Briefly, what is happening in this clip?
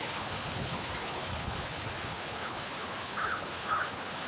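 Steady wind noise.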